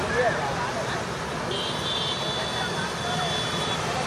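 Busy street ambience at night: motorbikes and scooters running past under a constant noise of crowd chatter. A steady high-pitched tone comes in a little before halfway and holds to the end.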